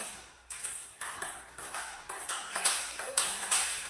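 Table tennis rally: a celluloid-type ball cracking quickly back and forth off the paddles, one a Nittaku Acoustic five-ply wooden blade with DHS Hurricane 3 NEO rubber, and bouncing on the table in a fast blocking exchange. The sharp clicks come two or three a second and echo briefly in the hall.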